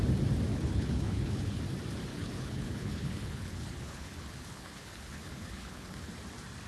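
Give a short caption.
Heavy rain pouring steadily in a thunderstorm.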